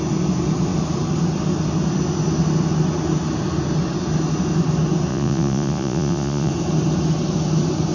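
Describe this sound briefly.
Airbus A320 jet engines at low taxi thrust as the airliner rolls slowly along the runway: a steady engine hum with a faint thin high whine.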